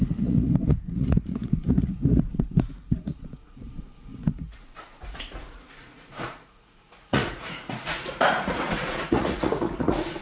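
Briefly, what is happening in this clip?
Knocks and thumps of a large wooden cable spool being handled and tipped over onto its top.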